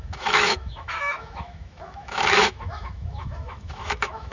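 Round chainsaw file in a PFERD CS-X file guide rasping across the cutters of a chainsaw chain, three push strokes about two seconds apart. Chickens cluck faintly between the strokes.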